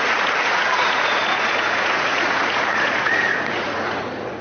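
Theatre audience applauding, dying away over the last second.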